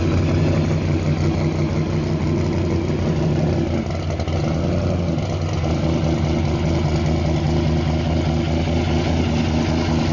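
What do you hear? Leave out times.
Supercharged V8 of a 1984 Camaro pro street drag car, topped with a blower and fuel-injection hat, running at a steady idle.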